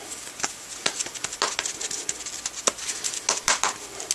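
Sharp taps and clicks of a rubber stamp mounted on a clear acrylic block, handled and knocked against the gold ink pad and the tabletop, about eight in all. The loudest come as a quick pair a little before three and a half seconds in.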